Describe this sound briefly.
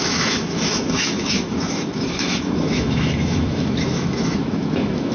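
Granulated sugar emptied from a small bowl into a steel cup.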